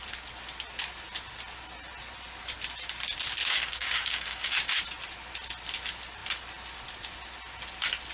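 Crinkling and crackling of a plastic soft-bait bag being handled, busiest about two and a half to four and a half seconds in, with a few sharp crackles near the end.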